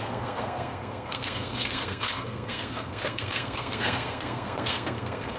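Irregular crinkling rustles and light clicks of hands working a plastic overfender and its adhesive tape into place against the car body, with a few sharper clicks in the middle.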